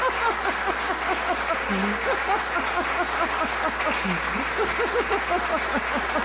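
Audience applauding, a dense steady patter of hand claps.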